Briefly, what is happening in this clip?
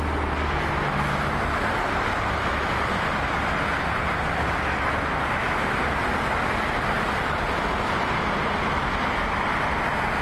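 Steady road traffic noise: a continuous hiss of passing tyres.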